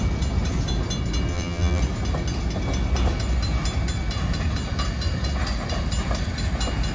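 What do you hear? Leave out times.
Freight train of covered hopper cars rolling past at close range: a steady, heavy rumble of steel wheels on rail that carries on without a break.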